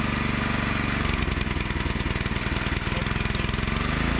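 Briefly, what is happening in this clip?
Small gasoline engine on a hydraulic log splitter running steadily.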